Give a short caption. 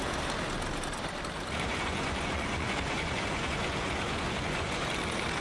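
Matchstick-splint factory machinery running: loud, steady machine noise with a low hum in parts, its character changing abruptly several times.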